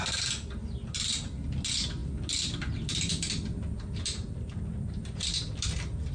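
Ratchet wrench clicking in short bursts, one every half second or so, as bolts are worked loose.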